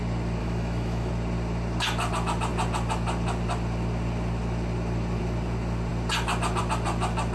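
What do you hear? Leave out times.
Young fox squirrel giving its alarm call at a cat.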